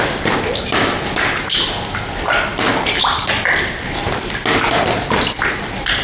Nida, Lithuania - Abandoned Hotel
Recordist: Raimonda Diskaitė
Description: Inside an empty, defunct hotel on a rainy day. Water drops falling into an empty bucket and on the floor. Recorded with ZOOM H2N Handy Recorder.